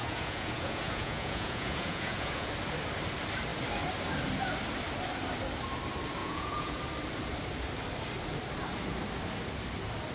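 Steady rush of water from a small artificial waterfall pouring down a rock wall, with faint voices in the background.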